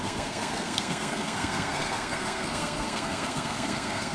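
Steady rushing of a small stream's water pouring into a muddy pool.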